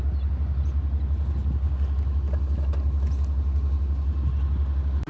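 Ferry's engines running with a steady, low, fast-pulsing rumble that carries through the deck; it cuts off abruptly about four and a half seconds in, leaving a much quieter background.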